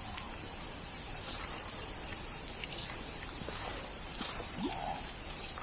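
Steady high-pitched drone of insects calling, with a few faint clicks, the clearest about five and a half seconds in.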